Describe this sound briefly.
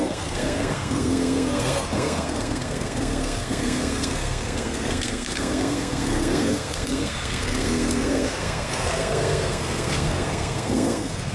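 Off-road dirt bike engine running under load on a trail, its pitch rising and falling quickly as the throttle is worked.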